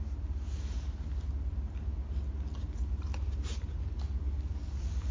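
Puppy chewing and mouthing a toy: scattered short clicks and crunches over a steady low hum.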